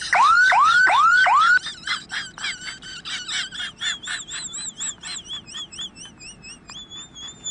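Car alarm siren: four loud rising whoops, then a fast warbling chirp that gradually fades.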